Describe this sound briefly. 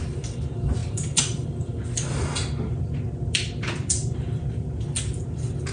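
Close-up eating of a seafood boil.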